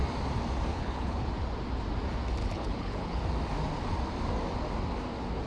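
Steady city street ambience of road traffic: an even noise with a deep rumble and no distinct events.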